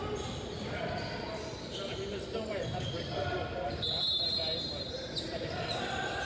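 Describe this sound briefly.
Basketball game in an echoing gym hall: a ball bouncing on the hardwood floor among indistinct players' voices.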